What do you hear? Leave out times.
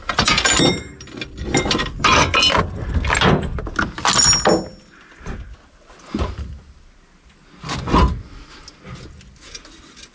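Rusty scrap steel, brake rotors and a chain, clanking and knocking at irregular intervals as it is shifted and a ratchet strap is hooked to it in a vehicle's cargo bed, a few of the knocks ringing briefly.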